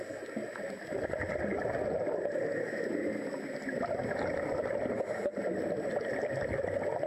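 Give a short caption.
Underwater bubbling and gurgling from scuba divers' regulators: exhaled air bubbling out in a steady wash.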